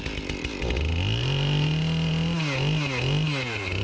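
Two-stroke gas chainsaw running. It is revved up about a second in and held, then the throttle is blipped up and down several times.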